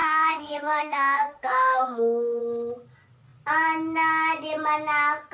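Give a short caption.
A young girl singing solo without accompaniment, in three phrases with held notes and short breaks for breath between them.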